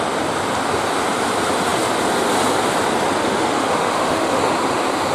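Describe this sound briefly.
Sea surf washing steadily onto the shore in swells.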